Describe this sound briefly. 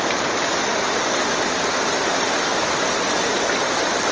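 Shallow mountain brook rushing and splashing over a stony bed, a steady, unbroken water noise.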